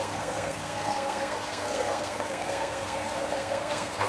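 Wet, sticky slime squishing as hands press and knead it in a glass dish, with one sharp click near the end.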